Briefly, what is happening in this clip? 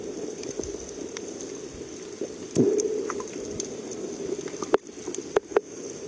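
Sea water sloshing and gurgling around a camera held at the surface, with irregular splashes and knocks, and a muffled sound while the camera is under water.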